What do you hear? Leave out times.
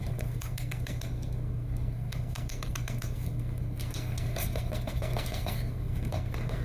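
Dogs' claws clicking and pattering on a laminate floor as a Yorkshire terrier–chihuahua cross puppy and a larger fluffy dog play.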